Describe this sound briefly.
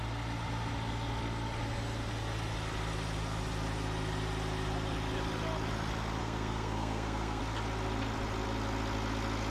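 Kubota V1903 four-cylinder diesel running steadily as the homemade tractor creeps along at low speed.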